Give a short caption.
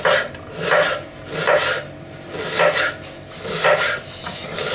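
Kitchen knife chopping an onion on a wooden cutting board.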